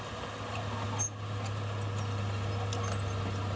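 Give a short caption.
Heavy diesel earthmoving machinery running, a steady low engine drone that swells and eases several times, with scattered small knocks and clicks.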